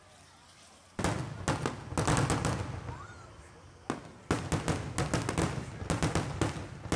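Fireworks finale: aerial shells going off in rapid volleys, fired by remote at a pace too quick to light by hand. One sharp bang comes first, then dense rapid bangs start about a second in. They ease off, a single bang comes near the middle, and the rapid bangs resume.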